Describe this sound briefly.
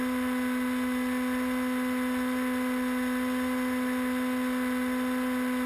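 Electric motor and propeller of an RC plane, heard from on board.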